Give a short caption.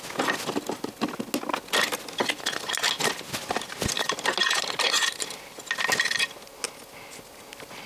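Hands working inside the base of a compact dishwasher, pulling the wire connectors off the heating element and freeing it from its housing: irregular clicks, knocks and light metallic rattles.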